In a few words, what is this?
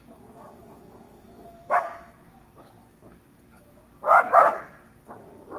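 air rifle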